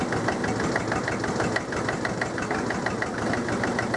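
Diesel engine of a Drott 100 loader struggling through a cold start, running with a steady, even knock about eight times a second.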